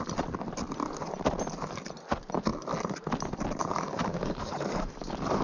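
Climber's crampon footsteps crunching on firm snow, step after step, with many sharp, irregular clicks.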